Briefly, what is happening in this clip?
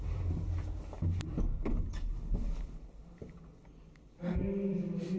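1962 KONE traction elevator car travelling with a low rumble.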